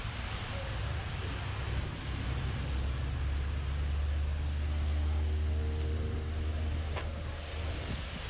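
Ford Mustang Boss 429's big-block V8 idling with a deep, steady rumble that swells in the middle.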